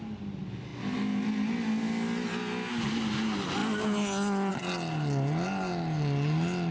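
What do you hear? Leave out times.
Peugeot 306 rally car's engine revving hard, its pitch climbing and dropping again and again as the car brakes, shifts and accelerates through a tyre chicane and tight turns, with tyres squealing.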